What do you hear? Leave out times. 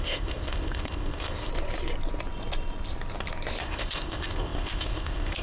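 Close-up sounds of a person biting and chewing a sauce-coated fried skewer snack: crisp crunches and crackling clicks mixed with wet mouth and chewing sounds.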